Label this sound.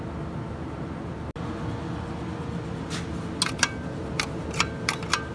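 angle grinder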